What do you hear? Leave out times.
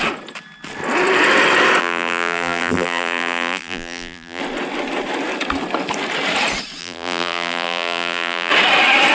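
Electric motor and geared drivetrain of a Carisma SCA-1E scale RC crawler whining as it drives, the pitch wavering with the throttle.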